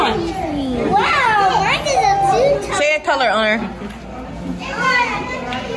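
Young children's high-pitched voices, squealing and babbling without clear words, several times over.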